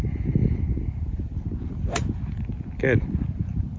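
A golf driver swung once at speed, heard as a single short, sharp sound about two seconds in.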